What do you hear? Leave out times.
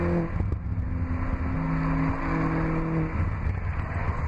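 Mini John Cooper Works Roadster's 1.6-litre turbocharged four-cylinder, through an Akrapovic exhaust, pulling hard on track. The revs climb steeply again and again, each run broken by a quick gear change or a brief lift where the pitch drops.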